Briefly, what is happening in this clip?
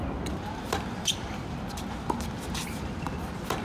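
Tennis rally on a hard court.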